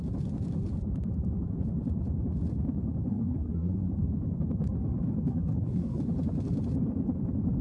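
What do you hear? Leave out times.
Steady, loud low rumbling drone.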